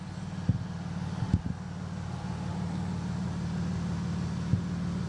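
Car engine running steadily with a low hum, a few short knocks over it.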